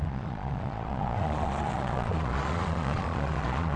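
Steady low rumble of a running car engine under a broad outdoor hiss that slowly grows louder.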